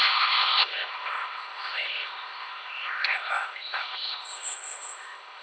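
Spirit box sweeping radio stations through its small speaker. A loud burst of static comes in the first second, then a steady hiss broken by brief chopped snatches of voice, one of which the listener hears as "go get back".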